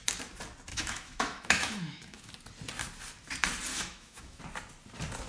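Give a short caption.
Cardboard box being torn open and handled: irregular bursts of crackling and rustling cardboard.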